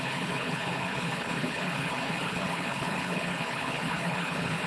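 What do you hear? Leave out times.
Old band sawmill running steadily, its band-saw blade cutting lengthwise through a log.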